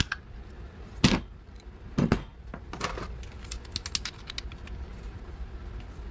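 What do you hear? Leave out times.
Pliers and side cutters clicking and snipping as small copper-wound spools from circuit boards are pried apart and their wire pulled off, with scattered snaps and light taps of small parts.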